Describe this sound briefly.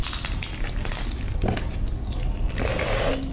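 Close-miked crackling of boiled eggshells being cracked and picked off by fingers, many small sharp clicks, with bursts of chewing and biting on egg in between.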